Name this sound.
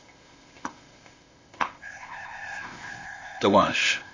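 rooster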